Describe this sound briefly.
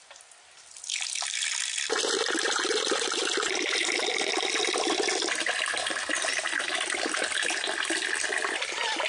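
Water running and splashing in a small garden fish pond and its channel, a steady rushing sound.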